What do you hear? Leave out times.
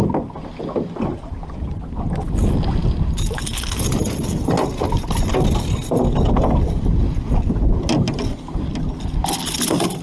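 Irregular knocks and rustling in a small aluminum fishing boat while a small northern pike is landed and handled, over a steady low rumble.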